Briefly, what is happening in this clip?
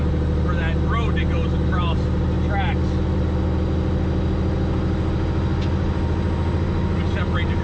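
Steady low diesel drone of a 1984 Peterbilt 362 cabover, heard from inside the cab while it drives down the highway.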